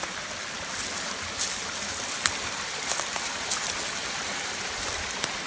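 Small creek running over rocks, a steady rush of water. A few short sharp clicks come over it, the loudest a little under two and a half seconds in.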